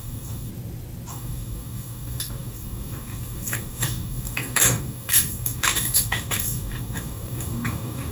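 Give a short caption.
Scattered sharp clicks and light knocks of handling: a plastic fishing-line spool being turned and fitted on a metal spooler spindle, with small metal washers and nuts picked up from a wooden tabletop.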